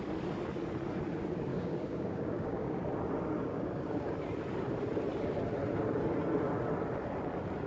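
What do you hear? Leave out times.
Jet engine noise from display jets flying a smoke-trailing formation manoeuvre overhead.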